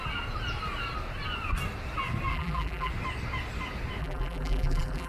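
Birds chattering: a continuous run of short, repeated chirps several times a second, over a low rumble, with a single thump a couple of seconds in.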